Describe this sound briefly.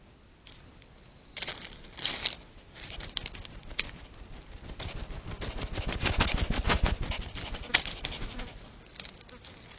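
Scratchy rustling and crinkling as an agouti moves and brushes its fur against a camera trap in dry leaf litter.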